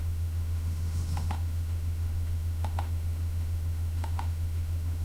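Steady low hum, with faint sharp clicks coming in pairs about every second and a half.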